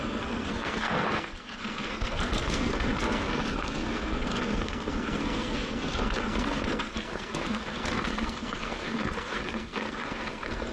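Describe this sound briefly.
Mountain bike riding over rocky, gravelly singletrack: a steady crunch and rattle of tyres and bike over loose grit, with frequent sharp knocks as the wheels hit rocks.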